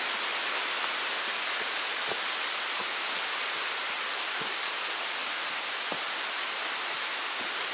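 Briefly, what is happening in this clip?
Steady hiss of rain in the forest, with scattered drop ticks.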